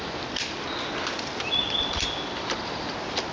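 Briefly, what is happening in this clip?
Honeysuckle being snipped and stripped off a freshly cut hazel stick with a hand pruner.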